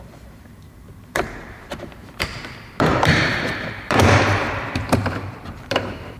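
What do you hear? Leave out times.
Plastic interior door trim being pried and pulled off the door panel.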